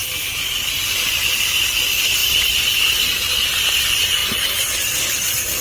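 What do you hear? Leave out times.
Steady hiss of a water jet from a garden-hose spray nozzle rinsing an air conditioner's evaporator coil.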